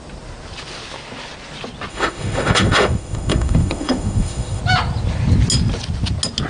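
Steel hydraulic hose fittings and an open-ended spanner clinking and scraping as the hoses are connected and tightened on a hydraulic spool valve. It is a series of irregular metallic clicks and knocks that starts about two seconds in, with the sharpest click about two-thirds of the way through.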